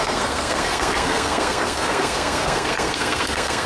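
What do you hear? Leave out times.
Steady rainfall: an even hiss of rain with many small drops ticking through it.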